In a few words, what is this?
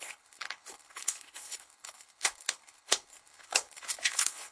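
slime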